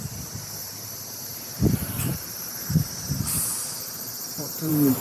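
Insects chirring steadily in high-pitched bands, with two soft thumps about two and three seconds in.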